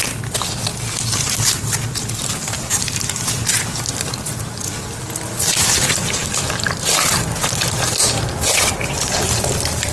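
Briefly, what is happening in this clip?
Hands squishing and stretching fluffy slime mixed with small beads and chunks: irregular sticky pops, clicks and crunches over a soft crackle.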